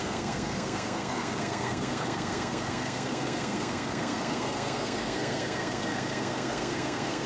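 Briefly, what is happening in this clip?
7¼-inch gauge miniature railway train running along the track with a steady, dense running noise.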